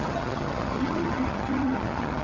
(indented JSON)
{
  "title": "pedestrian crossing, near river, Gojo, Kyoto - crossings sonority",
  "date": "2014-11-05 16:13:00",
  "description": "traffic signals, cars, mopeds, people, river ...",
  "latitude": "35.00",
  "longitude": "135.77",
  "altitude": "34",
  "timezone": "Asia/Tokyo"
}